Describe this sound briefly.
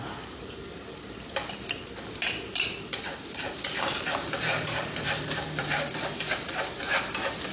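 Minced garlic and lemongrass frying in oil in a frying pan until fragrant, stirred with chopsticks that tick and scrape against the pan.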